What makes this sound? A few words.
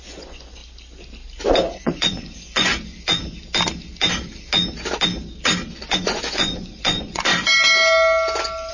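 hammer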